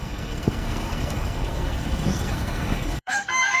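Chickens clucking faintly over a steady low rumble, cut off abruptly near the end.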